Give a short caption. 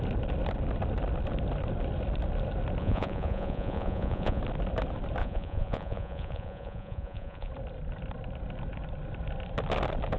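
Heavy wind buffeting on the microphone of a camera mounted on a moving bicycle, with tyre rumble on a rough forest road and a few sharp knocks.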